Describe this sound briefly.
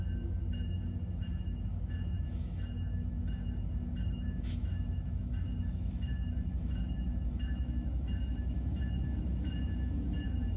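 Diesel passenger locomotive running at the platform, its engine a deep steady drone that grows slowly louder.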